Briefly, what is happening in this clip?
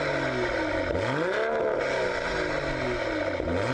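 The BMW M240i's 3.0-litre turbocharged B58 inline-six runs through a Fi Exhaust valved catback and 200-cell downpipes. It revs again and again from idle, first with the exhaust valves closed.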